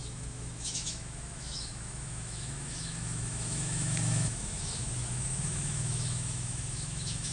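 Low hum from a 12-inch subwoofer in its ported box as the Dayton Audio DATS V3 plays its test signal through it to measure impedance and box resonance. Birds chirp faintly.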